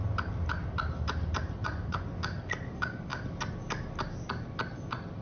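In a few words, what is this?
clicks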